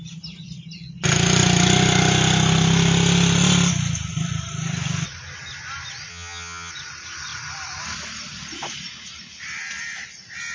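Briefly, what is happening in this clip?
Crows cawing again and again, often two calls in quick succession, over a low steady hum.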